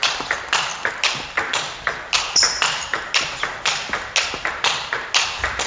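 Table tennis rally: the plastic ball clicking off rackets and bouncing on the table in a quick, even rhythm of about four clicks a second.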